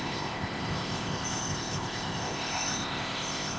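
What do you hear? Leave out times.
Gulfstream IV business jet taxiing, its two Rolls-Royce Tay turbofans running at taxi power with a steady high-pitched whine over a rush of engine noise.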